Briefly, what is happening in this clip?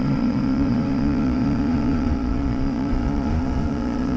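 A 75 hp two-stroke outboard motor, freshly fitted with new reed valves, running in gear at low speed.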